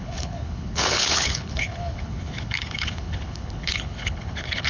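Dry fallen leaves rustling and crackling as a hand reaches into them and lifts out a small toy bus: one short rustle about a second in, then scattered light crackles.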